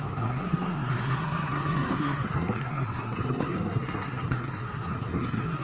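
Motorcycle engine running steadily while riding, heard from the passenger seat: an even low hum under a continuous rush of noise.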